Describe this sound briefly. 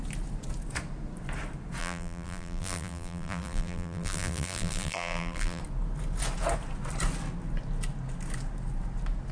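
Chef's knife cutting up a salmon head on a plastic cutting board: soft wet cutting and scraping with four sharp knocks as the blade splits bone and strikes the board, over a steady low hum.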